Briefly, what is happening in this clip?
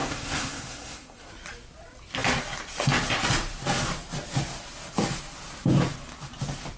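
Close-up chewing of dry cornstarch lumps eaten straight from the bag.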